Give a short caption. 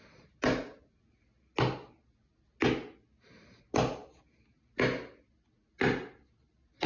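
Fat Brain Toys Dimpl Pops fidget board.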